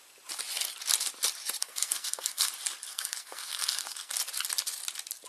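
Paper fast-food packaging crinkling and rustling as it is handled, a dense run of irregular crackles from about half a second in until just before the end.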